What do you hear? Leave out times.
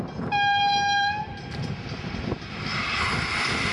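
V/Line VLocity diesel multiple unit approaching at speed. It gives a short horn toot.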